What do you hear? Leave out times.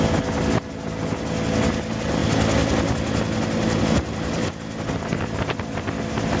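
Bell UH-1 "Huey" helicopter in flight, heard from inside its open cabin: the rotor and turbine engine run steadily and loudly, with a set of steady hum tones under a rushing noise, and wind buffets the microphone.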